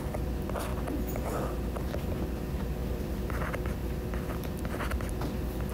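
Stylus writing on a tablet's glass screen: faint taps and short scratchy strokes, scattered irregularly, as lines and letters are drawn.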